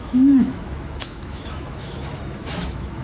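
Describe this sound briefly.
Close-mic eating sounds: a person chewing a mouthful of noodles, with a few sharp clicks spread through.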